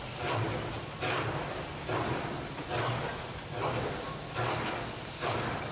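SY class 2-8-2 steam locomotive working hard with a heavy loaded coal train on an incline: slow, evenly spaced chimney exhaust beats, a little more than one a second, over a steady steam hiss.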